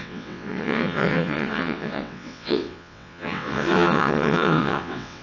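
Theatre audience laughing in two waves, each a couple of seconds long, the second one louder.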